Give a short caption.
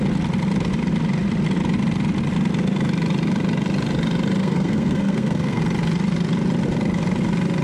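Briggs & Stratton four-stroke kart engine running steadily at low speed, heard from close behind the seat.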